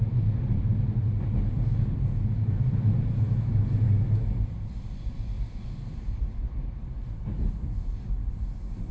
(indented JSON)
{
  "title": "Zhubei, Hsinchu - On the train",
  "date": "2013-02-08 18:46:00",
  "latitude": "24.85",
  "longitude": "121.01",
  "altitude": "26",
  "timezone": "Asia/Taipei"
}